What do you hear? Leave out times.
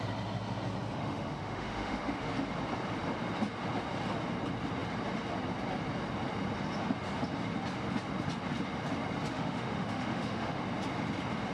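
Class 60 diesel-electric freight locomotive running past under power.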